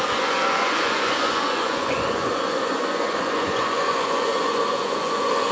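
Steady rushing hiss with a faint steady hum and no beat: the burner firing under a model steam boiler as it heats toward steam pressure.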